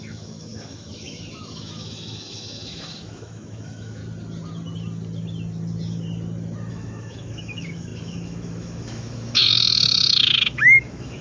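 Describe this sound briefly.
Common iora (sirtu, cipoh) calling as a lure recording.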